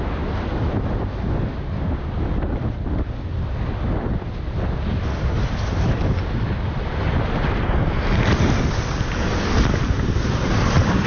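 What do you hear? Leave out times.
Rushing whitewater around a kayak, with waves splashing against the bow and wind buffeting the microphone.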